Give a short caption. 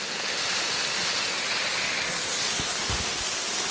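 Waterfall pouring steadily, the falling water crashing onto a person sitting beneath it and churning the shallow pool in a loud, even rush.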